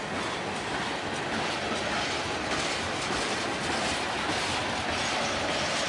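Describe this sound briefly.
Union Pacific manifest freight cars (tank cars, steel coil cars, lumber flatcars) rolling past close by, steel wheels clattering over the rail joints in an uneven stream of clicks.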